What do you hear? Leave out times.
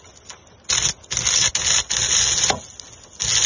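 Cooked rice sizzling on a hot oiled electric griddle, a steady high crackling hiss that starts abruptly as the rice goes on. Sharp scrapes and taps of a metal spatula spreading the rice come and go over it.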